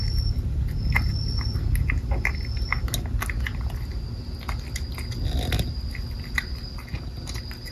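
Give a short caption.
A cat eating, with faint irregular crunching and chewing clicks.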